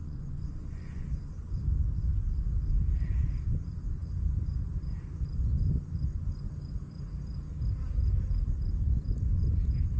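Insects chirping in a steady, fast pulsing rhythm, with a softer call repeating about every two seconds, over a louder low rumble on the microphone.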